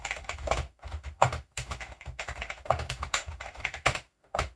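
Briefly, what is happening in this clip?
Typing on a Key Tronic E03600-series keyboard (E03623ELSGF-C) with rubber-dome keys: a fast, uneven run of key clacks.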